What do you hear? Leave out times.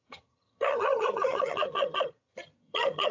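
Several puppies barking in quick runs, the barks overlapping at times, with short pauses between the runs.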